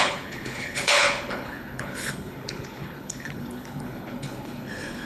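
Eating noises as a child eats cup instant noodles with a fork: two short, loud sucking sounds about a second apart near the start, then faint clicks of the fork in the noodle cup.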